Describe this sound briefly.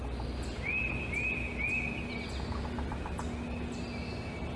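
Wild birds calling outdoors.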